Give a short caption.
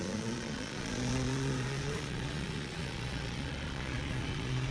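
BMW E46 M3's 3.2-litre S54 inline-six with a Supersprint header-to-muffler exhaust and a CSL airbox, heard from inside the cabin while driving.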